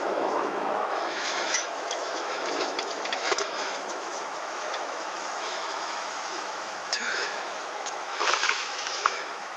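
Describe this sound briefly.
Rustling and handling noise as pine branches brush close to a handheld camera, in short scrapes over a steady hiss.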